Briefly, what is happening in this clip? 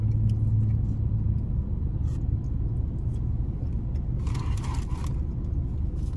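Steady low rumble of a car idling, heard from inside the cabin, with a few short bursts of crackly rustling as the paper-lined food baskets and the chicken sandwich are handled.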